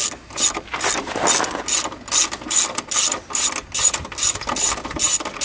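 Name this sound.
ratchet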